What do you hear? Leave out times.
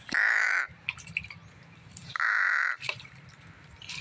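A crow cawing.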